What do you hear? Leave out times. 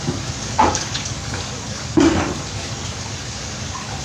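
Rain falling on plants and a wet tiled terrace: a steady hiss with scattered small drips.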